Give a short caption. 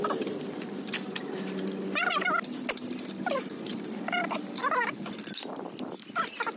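Several short wavering animal calls.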